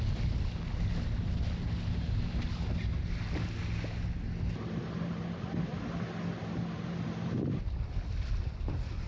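Wind buffeting the microphone and water rushing and splashing along the hull of a Sunfish sailing dinghy moving through choppy water in strong wind, with a brief knock about seven seconds in.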